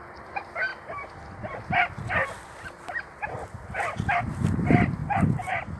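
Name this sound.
animal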